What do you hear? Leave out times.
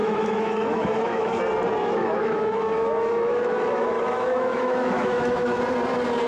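Micro mod race car engines running on a dirt oval, their pitch rising and falling gently as the cars lap the track.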